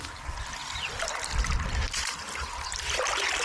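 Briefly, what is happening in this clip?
Water splashing and trickling as a hooked carp is played in.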